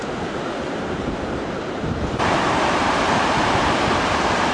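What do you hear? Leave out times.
Surf washing onto a sandy beach, mixed with wind buffeting the microphone. The sound jumps abruptly in level and tone several times.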